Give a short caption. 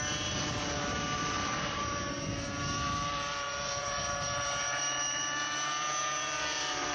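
Align T-Rex 600N radio-controlled helicopter's nitro engine and rotor whining in flight, the pitch swooping up and down again and again as it flies aerobatic manoeuvres.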